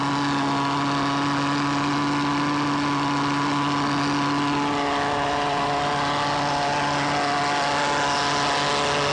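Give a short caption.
Home-built reed-valve pulse jet engine running continuously with a loud, steady buzzing drone. Its pitch shifts slightly a couple of times.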